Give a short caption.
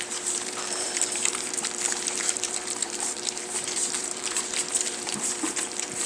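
A litter of puppies lapping and chewing wet, rehydrated food from a stainless steel dish: a dense, continuous patter of quick wet clicks. A faint steady hum sits underneath.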